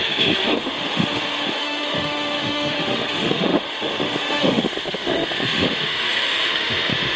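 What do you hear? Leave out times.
Sound module of an RC Volvo EC480DL excavator playing a simulated diesel engine.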